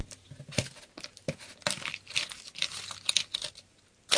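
Paper and plastic packaging being torn and peeled off a toy surprise capsule, with irregular crinkling and a louder rip near the end.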